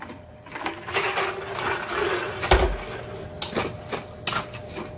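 Drinking from a mug with soft gulping, a single knock about three seconds in, then a scatter of short wet lip smacks and mouth clicks.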